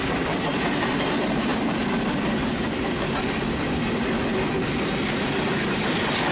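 CSX double-stack intermodal freight train rolling steadily past at close range: container-laden well cars rumbling on steel wheels over the rails.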